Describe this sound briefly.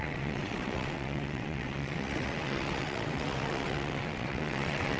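Sea water washing against the shore, with wind on the microphone.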